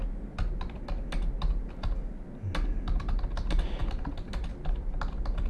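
Typing on a computer keyboard: an irregular run of keystroke clicks, a few a second, as a sentence is typed.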